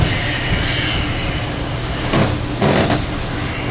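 Steady low hum of a quiet room, with two brief rustling noises about two and a half and three seconds in, the second the louder: bedclothes shifting as a person moves in bed.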